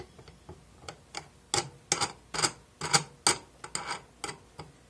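Wing nuts being threaded and spun down on the studs of a metal mold frame, clamping it shut: a run of small irregular metallic clicks and clatters, thicker and louder in the middle.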